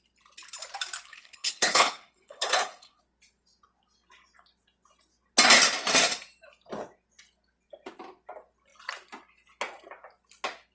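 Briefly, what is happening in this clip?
Dishes and metal cutlery being hand-washed in a stainless steel sink: irregular bursts of clattering and clinking with water splashing, separated by quiet pauses.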